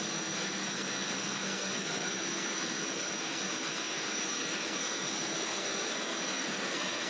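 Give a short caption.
MTU marine diesel engine running steadily in a closed engine room: a loud, even mechanical noise with a steady high-pitched whine above it.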